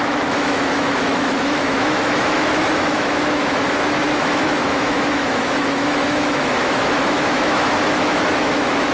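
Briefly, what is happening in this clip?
MJX Bugs 2 quadcopter's brushless motors and propellers, heard through its onboard camera: a steady hum over a haze of air noise.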